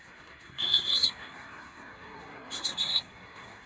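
Sheepdog handler's whistle: two short high whistle blasts about two seconds apart, each with a bend in pitch, used as commands to a working border collie.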